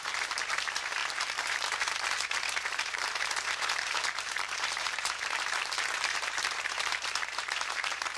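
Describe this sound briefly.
Theatre audience applauding steadily, a dense, sustained clapping: end-of-show applause for the cast's curtain call.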